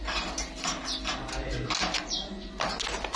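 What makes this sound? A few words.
parakeet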